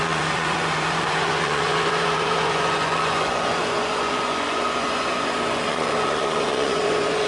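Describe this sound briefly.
Ecovacs Deebot T20 Omni robot vacuum-mop running while it vacuums and mops: a steady, even whir of its motors with a low hum beneath it.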